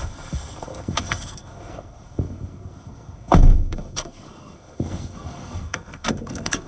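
Inside a parked car: one heavy thunk about three and a half seconds in, the sound of a car door shutting, among small clicks and rustles of someone moving in the driver's seat. A few sharp clicks follow near the end.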